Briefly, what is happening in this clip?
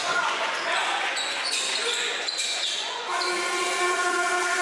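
Basketball game sounds in a school gym: ball bounces and crowd voices.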